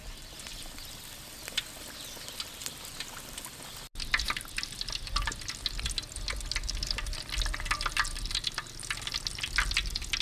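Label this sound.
frying oil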